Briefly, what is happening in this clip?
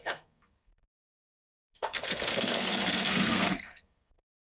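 Industrial lockstitch sewing machine.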